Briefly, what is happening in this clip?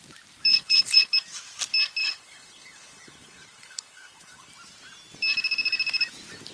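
Metal-detecting pinpointer probed in a dug hole: short high beeps, singly and in quick groups of three or four.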